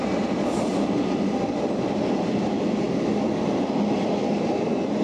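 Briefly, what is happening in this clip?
Class 66 diesel locomotive's two-stroke EMD engine passing close by.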